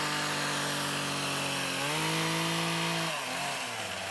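Chainsaw running at high revs, its pitch holding steady, stepping up about two seconds in and sagging again about a second and a half later.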